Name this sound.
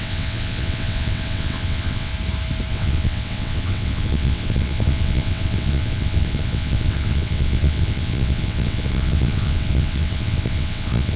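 desk fan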